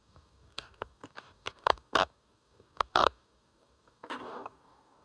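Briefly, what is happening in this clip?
Handling sounds of a film SLR camera held to the eye.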